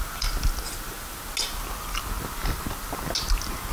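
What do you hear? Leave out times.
Close-miked mouth sounds of someone eating fufu and peanut soup with the fingers: wet chewing and sharp, irregular mouth clicks.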